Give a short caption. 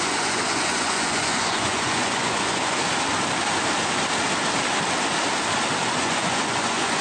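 Fast water rushing through a breach in an earthen bank, a steady, even rush.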